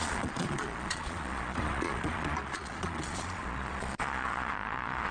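Battery-powered siphon pump running while it transfers kerosene from a jerry can into a kerosene heater's tank, with small handling clicks. Steady traffic noise runs underneath, and the sound cuts out for an instant about four seconds in, then comes back louder.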